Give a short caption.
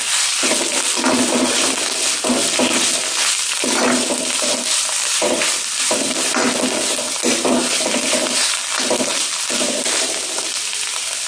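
Steel spoon stirring and scraping spinach and potato bhaji around a kadai: faint, irregular scrapes and taps against the pan.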